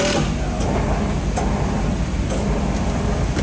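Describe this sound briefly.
Case clamp running steadily as it presses a compressed maple plank into a curved form.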